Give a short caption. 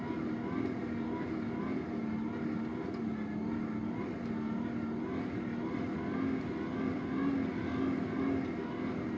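A motor running steadily: a low, even hum that wavers slightly in pitch.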